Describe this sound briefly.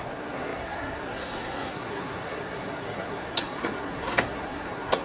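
Steady running noise of a limousine bus heard from inside.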